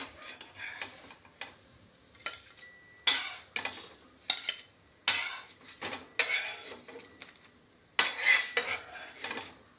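Metal spatula scraping and clinking against a cast-iron tawa as rolled frankies are lifted off it: about ten sharp scrapes and clacks, some drawn out into a short rasp, with pauses between.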